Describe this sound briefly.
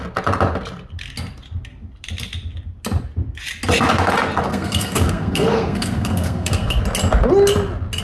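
Beyblade spinning tops launched into a plastic stadium, clattering and clicking against each other and the stadium walls.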